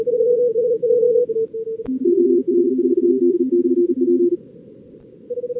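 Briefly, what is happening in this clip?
Simulated high-speed Morse code (CW), about 38 words per minute, from a contest logger's practice mode: keyed tones at several pitches, often two signals overlapping as two radios run at once, over a narrow band of receiver hiss. A few faint clicks sound now and then.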